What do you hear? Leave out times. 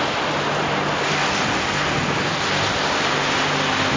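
Ocean surf washing steadily, with faint low held tones underneath.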